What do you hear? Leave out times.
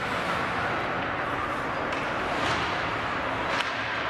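Ice hockey arena ambience: a steady hubbub of the rink and spectators, with a few sharp clacks from sticks, puck or boards.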